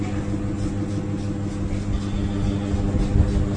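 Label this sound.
scissors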